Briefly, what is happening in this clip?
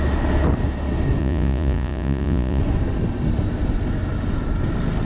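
Piaggio Beverly 300 scooter's single-cylinder engine running steadily on the road, with a low rumble and wind rushing over the microphone.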